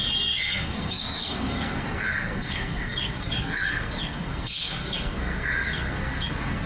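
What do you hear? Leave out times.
Birds chirping over and over in short, quickly falling chirps.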